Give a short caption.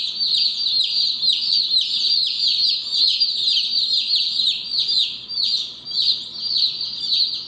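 A crowd of Light Brahma chicks peeping loudly and without a break.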